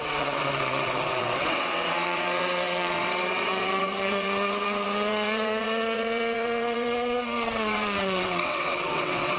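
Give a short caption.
Racing minibike's small two-stroke engine at full throttle, heard close up from on board. Its high, buzzing pitch climbs steadily along each straight and drops sharply each time the rider brakes for a corner, a handful of times over the lap.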